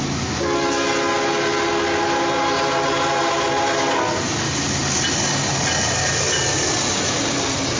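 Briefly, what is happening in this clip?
Locomotive multi-chime air horn sounding four blasts, the last two close together, as a double-stack intermodal freight train passes. Under the horn and after it comes the steady rumble and clatter of the cars' wheels on the rails.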